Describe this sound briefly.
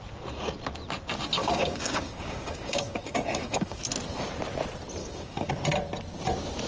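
Irregular metal clinks and rattles of fittings at a caravan's drawbar as a stone stomper guard is unhooked.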